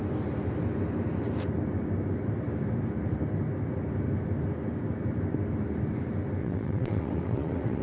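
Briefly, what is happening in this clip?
Diesel railcar engines idling, heard from inside the carriage of a JR Shikoku limited express standing in the station: a steady low hum made of several held tones.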